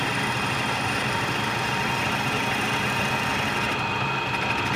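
Small metal lathe running steadily while a boring bar takes a deep internal cut, fed by hand on the compound slide; a constant motor hum and cutting noise with no change in level.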